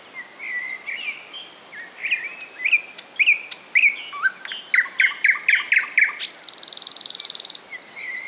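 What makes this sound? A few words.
thrush nightingale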